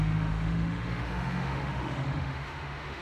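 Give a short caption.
Street traffic.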